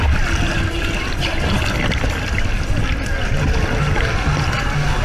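Water sloshing and lapping close by as a dog swims, with small scattered splashes and a low rumble of moving water against the microphone.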